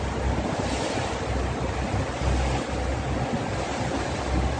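Wind buffeting the microphone: a steady rushing noise with uneven low thumps and surges.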